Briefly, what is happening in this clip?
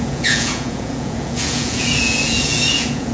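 Washer disinfector running.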